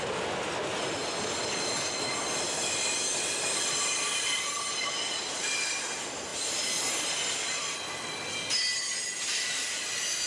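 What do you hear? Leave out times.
Freight train of autorack cars rolling past: steel wheels running on the rails, with high-pitched wheel squeal from the cars rounding the curve, coming and going in several tones.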